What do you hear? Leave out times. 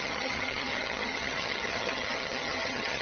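Large sawmill band saw running steadily, with a steady high tone over the machine noise.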